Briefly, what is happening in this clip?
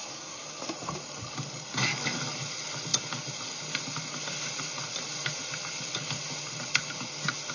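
Chopped onion and tomato sizzling in a nonstick frying pan, stirred with a wooden spoon that clicks and taps against the pan now and then, over a steady low hum.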